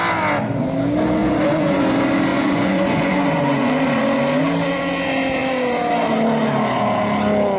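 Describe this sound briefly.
A drift car's engine revving up and down over and over as the car slides sideways.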